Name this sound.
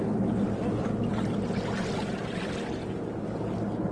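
waves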